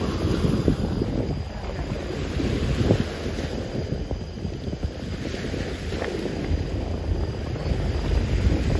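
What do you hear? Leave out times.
Wind buffeting the microphone in gusts, a heavy low rumble.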